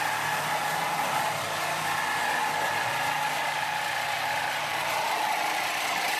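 Handheld plasma cutter cutting through a steel car frame: a steady loud hiss with a constant whine over it.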